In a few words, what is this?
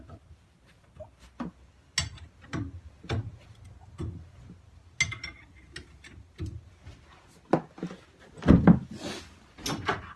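hand tools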